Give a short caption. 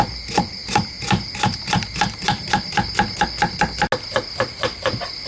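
Hands swishing green onions in a bowl of water.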